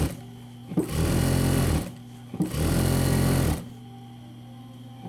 Owner operating the old sewing machine. 老闆使用老式裁縫機
West Central District, Tainan City, Taiwan, 23 March 2014, ~16:00